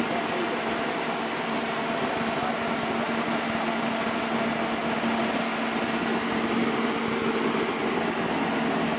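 Steady drone of a marine travel lift's engine and hydraulics running as it lowers a boat in its slings into the water, a constant hum with a hiss above it.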